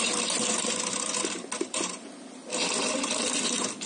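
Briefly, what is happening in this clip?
Motors of a ball-and-plate balancing rig buzzing and chattering in irregular bursts as they tilt the plate back and forth to re-centre the metal ball after it is pushed off, with brief lulls in between.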